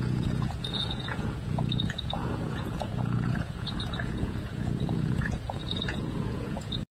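A cat purring faintly, the rumble swelling and easing with each breath, mixed with small wet clicks of a Siberian husky's tongue licking the cat's head. The sound cuts off abruptly near the end.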